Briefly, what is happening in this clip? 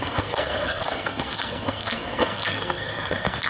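A person chewing close to the microphone, biting into a tomato slice and chewing fried noodles, with many short, sharp, irregular wet mouth clicks and smacks.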